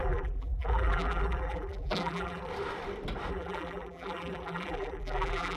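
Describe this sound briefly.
Winch running under load, pulling a cut steel flatbed section up onto a trailer.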